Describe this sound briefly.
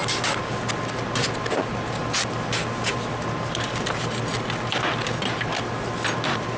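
Metal tools and steel welding rods being handled on a steel workbench and vise: an irregular string of quick clinks and knocks.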